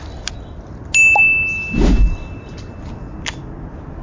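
A clear bell-like ding starts suddenly about a second in and rings on steadily for about two seconds. A short, loud rush of noise cuts across it about two seconds in.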